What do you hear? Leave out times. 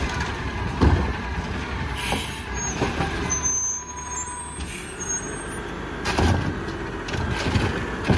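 Peterbilt 320 garbage truck with a DaDee Scorpion automated side-loader arm: the engine runs while the hydraulic arm lifts a wheeled trash cart, shakes it out into the hopper and sets it back down, with several loud knocks of the cart and arm.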